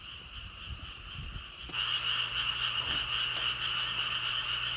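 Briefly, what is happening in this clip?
Steady night chorus of frogs.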